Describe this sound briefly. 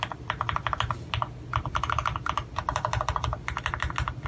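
Fast typing on a custom mechanical keyboard with vintage Cherry MX Black linear switches on 65 g springs: a dense stream of key clacks.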